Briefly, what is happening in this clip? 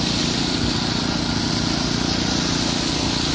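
Engines running steadily on a concrete pour: the concrete pump pushing concrete through the hose, and the small petrol engine of a concrete poker vibrator compacting the fresh concrete.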